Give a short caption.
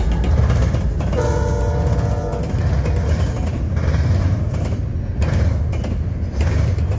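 CSX double-stack container train passing close by at speed, its wheels rumbling and clicking steadily over the rail joints.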